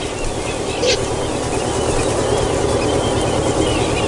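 Small birds chirping and singing in short repeated phrases over a steady outdoor hiss, with a brief sharp sound about a second in.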